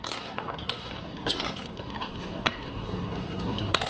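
Sticks of chalk clicking and rattling against each other and the desk as they are sorted and picked out, with a few sharp clicks, the sharpest a little before three seconds in, over soft handling rustle.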